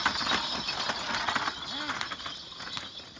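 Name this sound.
water buffalo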